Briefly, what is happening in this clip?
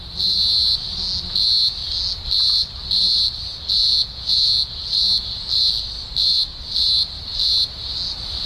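A dense chorus of green grocer cicadas (Cyclochila australasiae), thousands singing at once as a loud, shrill drone.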